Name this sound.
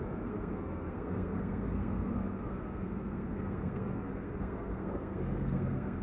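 engine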